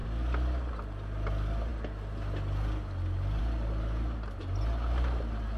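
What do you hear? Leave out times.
Off-road vehicle's engine running with a steady low drone while crawling along a rocky dirt trail.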